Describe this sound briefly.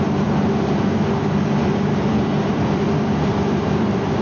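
Scania N113DRB double-decker bus's six-cylinder diesel engine running steadily, its loud hum holding one unchanging note throughout.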